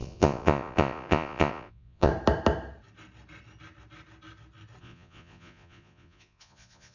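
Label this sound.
hand saw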